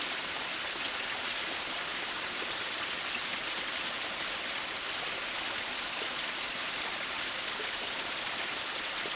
Mizarai, Lithuania, waterfall
Little waterfall. Seems like it is spring falling metres down and running to the river Nemunas